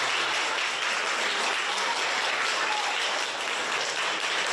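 A crowd applauding steadily, many hands clapping at once, with a few faint voices mixed in.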